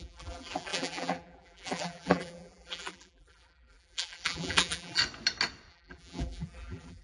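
Bursts of light metallic clicks and clinks from wheel bolts being handled and fitted by hand to a steel wheel on a car's front hub, with a short pause in the middle.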